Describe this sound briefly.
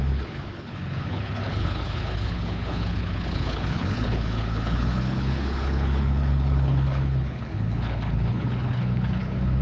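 Diesel engine of heavy grading equipment running up close, its pitch shifting as the machine works.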